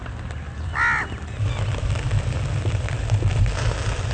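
A crow caws once about a second in, over the faint crackle and sizzle of chicken skewers grilling on hot charcoal. A low rumble sets in about one and a half seconds in.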